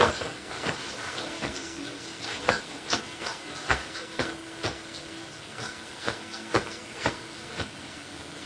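Poodle pawing and digging at pillows and bedding: irregular short scratches and taps, a dozen or so, spaced unevenly.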